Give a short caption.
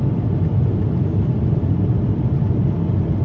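Jet airliner cabin noise in flight: a steady, loud low rumble of engines and airflow heard from inside the cabin.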